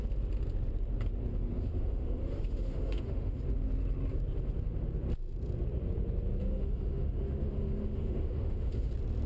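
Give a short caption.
Cabin noise of an Audi RS4 B5 driven hard: a heavy, steady low rumble of road and engine.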